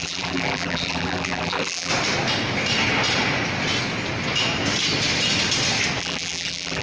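Construction-site noise: irregular metallic clanks and knocks over a steady din.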